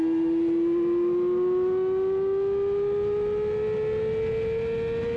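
Middleweight supersport racing motorcycle engine heard from on board, held in one gear and pulling hard out of a corner onto the straight, its note rising slowly and steadily, with wind rushing past.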